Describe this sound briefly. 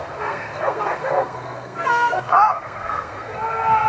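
German Shepherd Dog barking and yipping at a protection helper.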